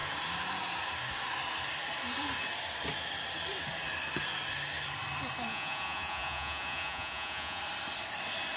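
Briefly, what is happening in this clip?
A hot-air blower runs steadily: an even rush of air with a faint high whine through it. It is heating old vinyl floor tiles to soften their adhesive so they can be peeled off the wood.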